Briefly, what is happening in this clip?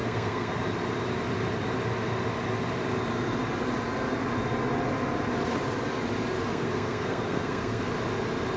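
John Deere 5075E tractor's diesel engine running steadily under load as it drags a box blade up a slick, muddy bank, with a faint click or two.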